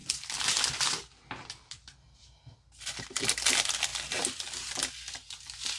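Small plastic zip-top bags of diamond painting drills crinkling as they are handled, in irregular bursts of rustling with light clicks between.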